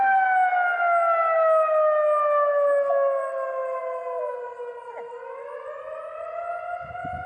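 Outdoor warning siren wailing, its pitch sliding slowly down and then climbing back up, during a monthly siren test, with a dog howling along to it.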